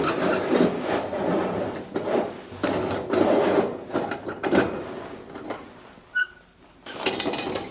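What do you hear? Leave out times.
Cardboard packing being pulled out of a kerosene heater and its metal burner cylinder lifted out: irregular rustling and scraping with light metal knocks and clicks.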